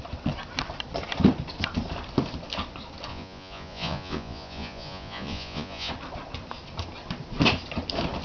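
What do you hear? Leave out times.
Two puppies, an English x Olde English Bulldog and a Basset Hound x Pug, play-fighting: scuffling and knocks on the floor with short bursts of dog noise scattered through.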